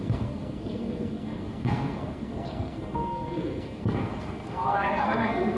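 A volleyball kicked three times by bare feet, each a sharp thud about one and a half to two seconds apart, over the chatter of a crowd of spectators.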